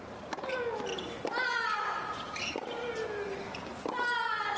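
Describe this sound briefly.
Tennis rally on a hard court.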